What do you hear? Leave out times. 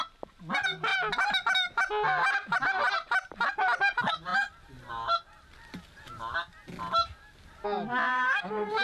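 Canada goose calls blown hard and fast by hunters, a rapid run of honks and clucks.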